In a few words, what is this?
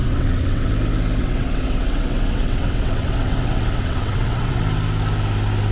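engine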